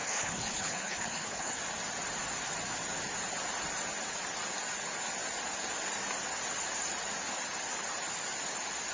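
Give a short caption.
Steady hiss of heavy rain falling during a thunderstorm.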